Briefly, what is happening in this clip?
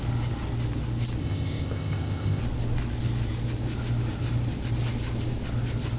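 A steady low hum.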